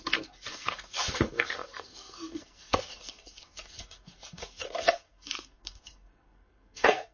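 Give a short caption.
Cardboard microphone box being handled and unpacked: the box slid out of its outer sleeve and the lid opened, with scraping, rubbing and sharp taps on the desk.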